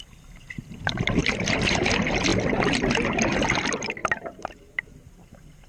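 Underwater exhaled bubbles from a scuba regulator: a crackling, bubbling rush lasting about three seconds that starts about half a second in, with a few faint clicks before and after.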